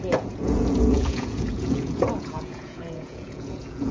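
Kitchen tap running over a stainless steel sink while a metal cup is rinsed under the stream, with two short sharp knocks, one just after the start and one about two seconds in.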